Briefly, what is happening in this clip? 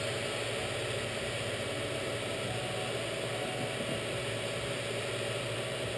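Rental go-kart engines idling steadily while the karts wait in the pit lane.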